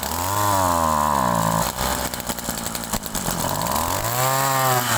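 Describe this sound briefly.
Mitsubishi TL260 brush cutter's small two-stroke engine.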